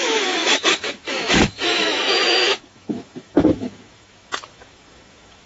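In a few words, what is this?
cordless drill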